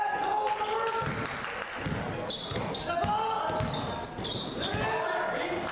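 A basketball dribbled on a hardwood gym floor, with short high sneaker squeaks and voices calling out, all echoing in the gym.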